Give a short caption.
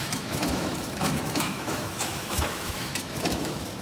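Microwave popcorn bag packing and wrapping machine running: a steady mechanical clatter with many quick clicks and knocks.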